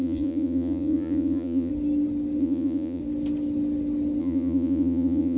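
Cabin noise of an Airbus A320-family jet taxiing after landing: a steady engine hum with one strong constant low tone over a rumble.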